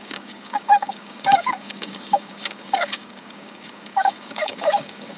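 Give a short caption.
Glossy photobook pages being turned and handled.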